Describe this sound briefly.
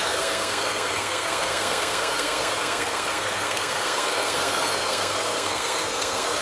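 A steady, even hiss in the kitchen, unchanging throughout, with no knocks or clatter.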